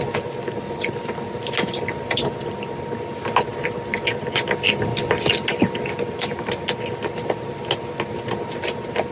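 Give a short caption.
Close-up mouth sounds of biting and chewing a flaky chocolate-cream-filled pastry: many small, irregular crackly clicks and wet chews. A faint steady hum runs underneath.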